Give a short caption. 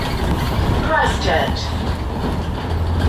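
A bus engine running as the bus drives, heard from inside on the upper deck, with scattered knocks and rattles.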